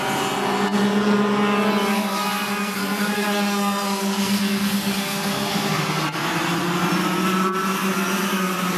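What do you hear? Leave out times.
Several Yamaha cadet-class racing karts' small two-stroke engines buzzing together in a pack. Their pitches overlap, climbing as they accelerate and dipping as they back off for the corners.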